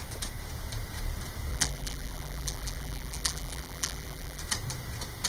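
Black paint pen's tip tapping and dragging across the ridges of a corrugated model-rocket wrap: faint, irregular ticks, about two a second, the loudest a little after one and a half seconds in, over a low steady hum.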